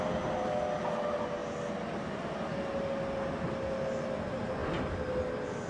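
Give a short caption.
Tobu 20050 series motor car's GTO-thyristor inverter whining in several thin tones that slowly fall in pitch as the train slows, over the steady rumble of the wheels on the rails, heard inside the passenger car.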